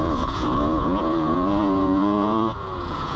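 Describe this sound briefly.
Honda CR125 two-stroke motocross engine ridden hard, its revs repeatedly climbing as it accelerates through the gears and falling away as the throttle is shut.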